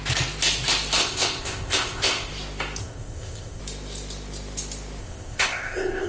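A quick run of about a dozen sharp clicks and taps, roughly four a second, from small hard objects being handled on a worktop, thinning to a few scattered taps, then a short squeak near the end.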